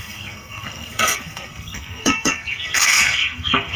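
Metal spoon stirring chopped banana flower in water in a metal kadai, clinking a few times against the pan's side, with a louder scrape about three seconds in.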